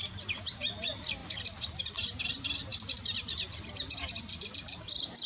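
Male moustached warbler singing: a rapid, continuous run of short, varied high notes, quickening near the end into an even string of repeated notes.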